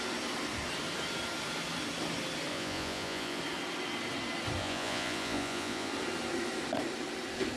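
Robot vacuum cleaners running with a steady whir. About seven seconds in comes a sharp plastic click, then a lighter one, as a robot vacuum's confetti-filled dustbin is handled.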